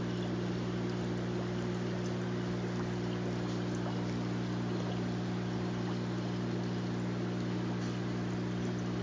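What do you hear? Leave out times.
Steady splashing of water falling into a stingray tank, as from the filter return outflow, with a steady low hum underneath.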